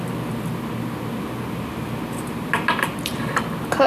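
Steady low hum of the room, with a few brief clicks and taps near the end from small items being handled at the fly-tying bench.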